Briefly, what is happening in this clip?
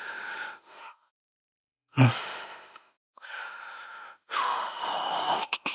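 Foam packing insert being pulled out of a cardboard box and set down.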